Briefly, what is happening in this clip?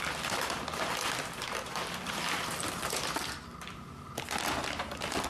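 A foil-lined plastic potato chip bag crinkling and crackling as it is handled.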